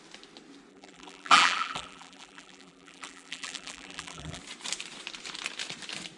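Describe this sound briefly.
Plastic packaging crinkling as it is handled: a small plastic parts bag and bubble wrap rustling.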